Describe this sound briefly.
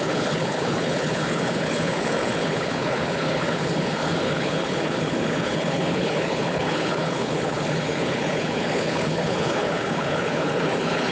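Embraer 120 Brasilia's twin Pratt & Whitney Canada PW118 turboprop engines running at taxi power as the aircraft taxis past. Loud and steady propeller and turbine noise with a thin high whine.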